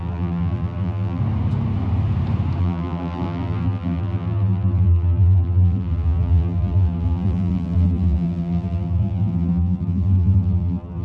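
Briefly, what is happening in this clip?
City street traffic: cars running and passing.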